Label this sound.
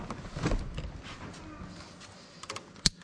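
steering column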